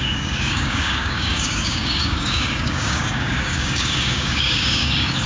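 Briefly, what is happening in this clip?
Mixed early-spring birdsong: many short chirps and calls from several birds, scattered throughout, over a steady low hum.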